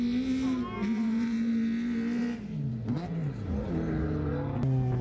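Autocross race car's engine pulling hard on a dirt track, holding a high steady note. About three seconds in the revs drop steeply as the driver lifts for the corner, then climb again and settle at a lower note, with a sharp click near the end.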